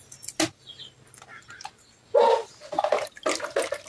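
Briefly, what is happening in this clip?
Wet feathers being plucked by hand from a scalded chicken sitting in a plastic basin of water: scattered soft rips, splashes and knocks against the basin.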